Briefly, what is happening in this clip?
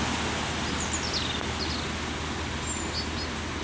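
Class 09 diesel shunter's six-cylinder English Electric engine running at a distance.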